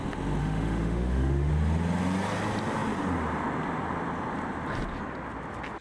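Ford Focus hatchback driving by, its engine rising in pitch as it accelerates over the first two seconds, then a steady rush of tyre and road noise that slowly eases.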